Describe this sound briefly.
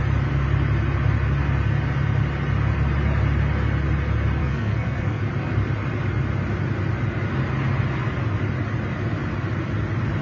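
Scania K380 coach's DC12 06 in-line six-cylinder diesel engine (380 hp) running, a steady low drone throughout.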